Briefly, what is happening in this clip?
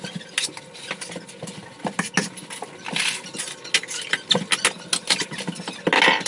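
Rapid, scattered clicks, taps and knocks of tile-setting work: tiles, leveling clips and tools being handled and tapped.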